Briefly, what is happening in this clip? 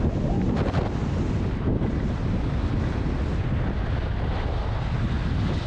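Loud, steady wind buffeting the microphone of a camera carried by a skier going downhill, with the hiss of skis sliding on groomed snow.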